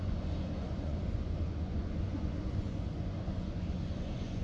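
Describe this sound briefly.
Covered hopper cars of a CSX manifest freight train rolling past in a steady, unbroken rumble.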